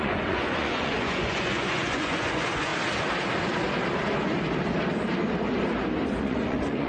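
Steady, loud rush of jet engines from a formation of Snowbirds CT-114 Tutor jets flying overhead.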